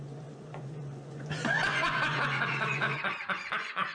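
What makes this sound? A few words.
laughter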